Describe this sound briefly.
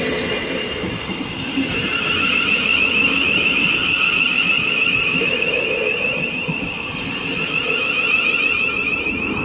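Two electric multiple-unit trains, a Southern Class 377 and a Thameslink Class 700, passing close by: wheels running over the rails under a steady high whine.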